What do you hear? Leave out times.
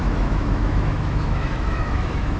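Town-centre street ambience: a steady low rumble of road traffic, with faint voices of passers-by.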